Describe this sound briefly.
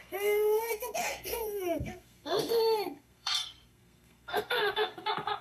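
A young child laughing and squealing in short bursts.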